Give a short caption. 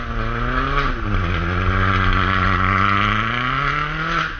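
Rally car engine revving hard on an icy stage.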